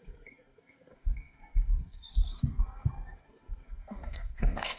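Soft squishing thumps of bread and filling being handled and pressed on a cling-film-covered wooden cutting board. About four seconds in, a louder crinkling of plastic cling film starts as the film is pulled up around the sandwich stack.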